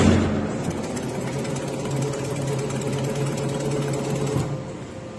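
Servo-driven hydraulic pump of a Chuan Lih Fa CLF-950TX injection molding machine running under load with a fast mechanical buzz. It starts with a loud surge, a low hum joins about one and a half seconds in, and it cuts off suddenly about four and a half seconds in, as one machine movement ends.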